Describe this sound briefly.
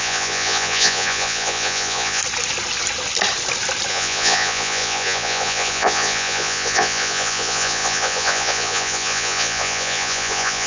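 A shallow stream trickling steadily, with scattered sharp taps of a knife on a wooden chopping block as chili peppers are cut.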